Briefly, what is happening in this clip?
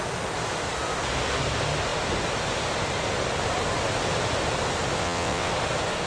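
Ocean surf breaking and washing in.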